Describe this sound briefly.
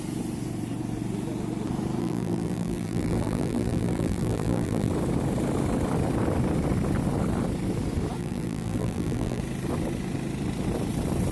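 Motorcycle engine running steadily at riding speed, heard from the rider's seat.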